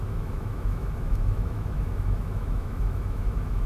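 Car cabin noise while driving: a steady low rumble of engine and road heard from inside the car.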